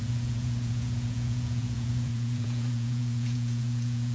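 A steady low hum, a deep tone with a fainter higher one above it, over faint background hiss.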